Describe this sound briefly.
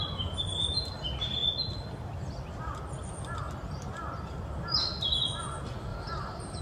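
Young male narcissus flycatcher singing.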